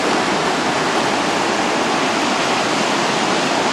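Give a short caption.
Fast mountain river rushing over rocks in whitewater: a loud, steady rush.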